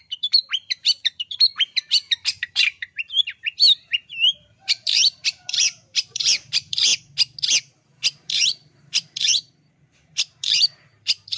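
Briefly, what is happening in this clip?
Long-tailed shrike (cendet, East Javan type) singing vigorously.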